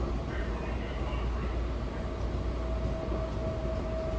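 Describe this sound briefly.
Washington Metro railcar running at speed, heard from inside the car: a steady low rumble of the wheels and running gear on the track.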